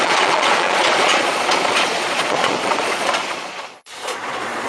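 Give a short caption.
Class 05 diesel shunter D2565 on the move: a steady run of wheel clicks over the rail joints under the engine's running noise.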